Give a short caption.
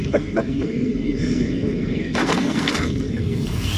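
Outdoor ambience on open water: a steady low background with faint bird chirps and a few scattered clicks.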